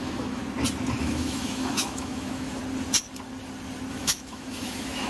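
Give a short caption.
Kitchen-towel rewinding and gluing-lamination machine running.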